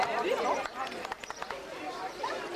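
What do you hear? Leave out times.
Outdoor chatter of a gathered crowd of adults and children talking over one another.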